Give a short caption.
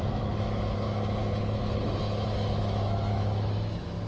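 John Deere tractor engine running steadily under load, heard from inside its cab as it pushes corn silage on the pile with a front blade.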